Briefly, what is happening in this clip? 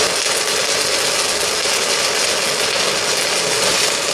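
Stick (MMA) welding arc from a Kazaki MMA 200KZ mini inverter welder burning a 3.2 mm electrode.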